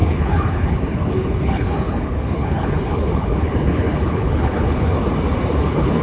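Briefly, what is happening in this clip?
Metro train moving through the station, a steady rumble of wheels on rail and running gear.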